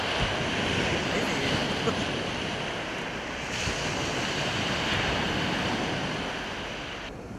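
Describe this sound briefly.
Sea surf washing over a shingle beach.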